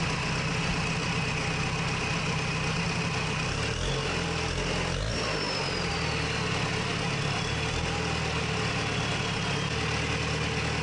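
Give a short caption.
Nissan TD27 2.7-litre four-cylinder turbo diesel engine idling.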